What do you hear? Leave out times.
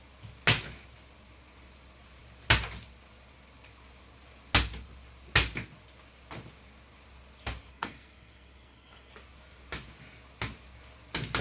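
Boxing gloves punching a hanging heavy bag: a run of sharp thuds, some single and some in quick bunches of two to four.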